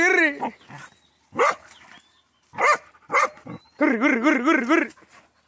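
Hunting dogs barking and yapping as they bite at a cornered opossum. A long, wavering growl-whine is just ending at the start, sharp single barks follow, and a second wavering growl-whine comes about three and a half seconds in.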